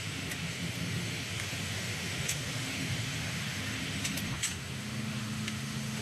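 Metal barbell and plates clinking as the bar is lifted: a few light clicks, then one sharp clank about four seconds in. A low steady hum runs underneath.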